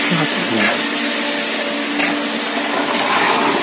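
A machine's motor running steadily with a constant hum and whine, with two sharp clicks, about a second and two seconds in.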